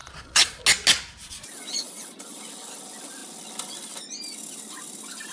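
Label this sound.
sandpaper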